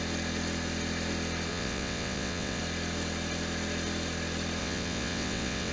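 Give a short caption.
Riding lawn tractor's engine running at a steady speed as the tractor drives along, an even drone that does not change.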